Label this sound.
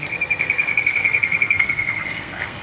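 bird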